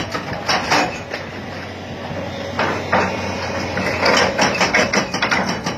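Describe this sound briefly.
Excavators demolishing a concrete-frame building: engine running under the clatter and cracking of wooden formwork boards and debris, with sharp knocks throughout.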